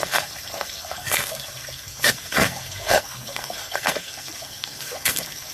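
Water splashing and trickling in short, irregular bursts, about eight in all.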